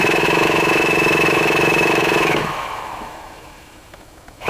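A small engine running at a steady high speed with a high whine over its drone. It cuts off abruptly about two and a half seconds in and starts again suddenly near the end.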